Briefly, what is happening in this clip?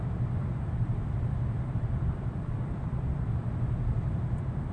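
Scania truck's diesel engine running at a steady cruise, a constant low hum under even tyre and road noise, heard from inside the cab.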